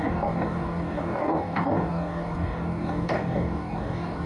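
A few light clicks and knocks as a car's hood prop rod is released and stowed and the hood is lowered, over a steady low hum.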